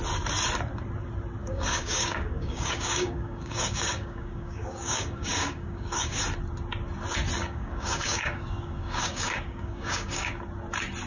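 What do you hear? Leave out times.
Kitchen knife cutting raw carrot on a wooden cutting board.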